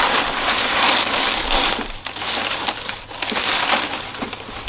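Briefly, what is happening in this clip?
Irregular rustling and crackling of plant material being handled.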